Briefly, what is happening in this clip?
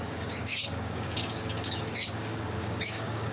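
A colony of Fischer's lovebirds calling with shrill, high chatter.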